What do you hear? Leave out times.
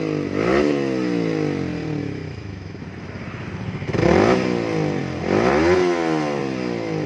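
Yamaha R15's single-cylinder engine revved in about five quick throttle blips through a stainless racing exhaust with a dB killer baffle fitted, each rev rising sharply and falling back toward idle. With the dB killer in, the note is not too raspy.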